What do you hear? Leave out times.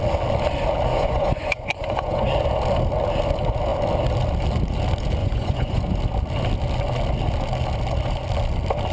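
Steady rumble of wind and bicycle vibration picked up by a handlebar-mounted camera in its housing as a cyclocross bike is ridden over pavement and grass. A few brief knocks and dropouts break it.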